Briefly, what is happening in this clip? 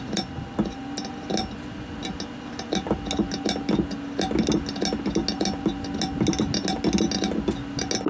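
Metal clicks and clinks from a wrench turning a wound-up seal insertion tool, pressing an inner axle tube seal into a Dana 30 axle housing.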